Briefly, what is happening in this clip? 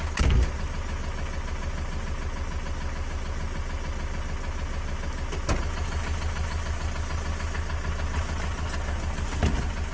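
Land Rover Discovery 200Tdi's 2.5-litre four-cylinder turbodiesel idling with a steady low hum, while car doors slam shut.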